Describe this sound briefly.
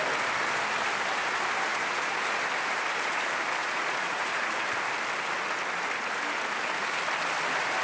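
Large theatre audience applauding steadily and evenly, a dense unbroken clatter of many hands.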